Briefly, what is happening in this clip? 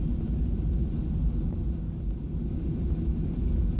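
Jet airliner cabin noise while taxiing.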